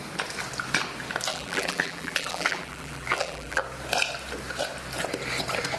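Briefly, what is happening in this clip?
Large dog eating a roast chicken: continuous wet chewing and smacking, with many sharp crunches as it bites through the bird.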